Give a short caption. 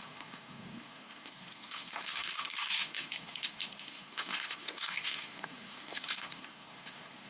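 Dry rustling and crinkling from inside a small pet rodent's cage as the animal scrabbles about.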